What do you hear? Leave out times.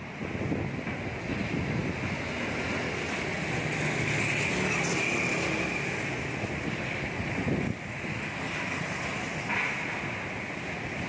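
City street traffic: a steady mix of engine and tyre noise from buses, cars and motorbikes passing, swelling as vehicles go by.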